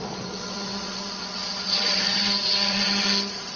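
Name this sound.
CNC router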